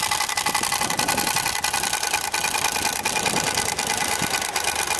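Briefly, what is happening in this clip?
Turbospoke bicycle exhaust running as the bike is pedalled: the plastic motor card flicks rapidly against the turning spokes and the exhaust pipe amplifies it into a steady, fast, engine-like rattle.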